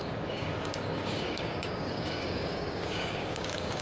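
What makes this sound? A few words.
outdoor ambience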